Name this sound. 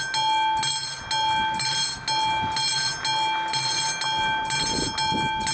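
level crossing bell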